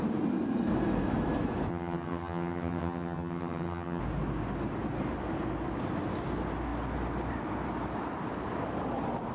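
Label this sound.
tram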